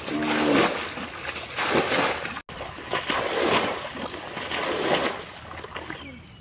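Muddy water splashing and sloshing as it is scooped and thrown out of a shallow pool with a round woven basket, one splash after another. The splashing fades near the end.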